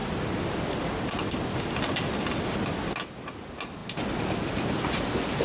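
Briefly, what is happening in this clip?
Light metal clicks and taps, irregular and scattered, as small screws and turbocharger housing parts are handled and fitted together by hand.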